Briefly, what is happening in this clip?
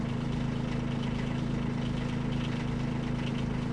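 Engine powering a hydraulic wood shear, running steadily.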